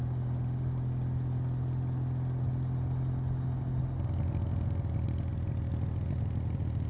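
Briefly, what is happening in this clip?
Kawasaki W800's air-cooled parallel-twin running through its stock exhaust under way.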